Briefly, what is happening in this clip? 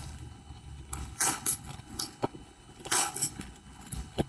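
A few sharp clicks and taps of a plastic hair-conditioner bottle being handled.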